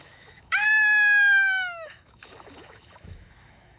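A person's long, high-pitched squeal, starting a little under a second in and lasting about a second and a half, falling slightly in pitch. Afterwards, faint splashing and trickling of water.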